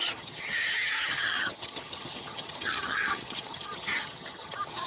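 Vultures squabbling over a carcass: several short, harsh, raspy calls, the loudest about half a second in, with fainter ones after.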